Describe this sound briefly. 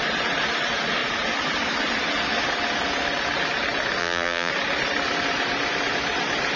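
Band sawmill running steadily, its motor and blade making an even mechanical hum.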